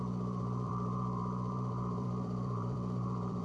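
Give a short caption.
Milling machine running with an end mill side-cutting a metal block held in the vise: a loud, steady machine tone.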